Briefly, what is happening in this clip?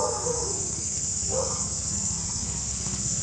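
Macaque calls: three short, wavering cries.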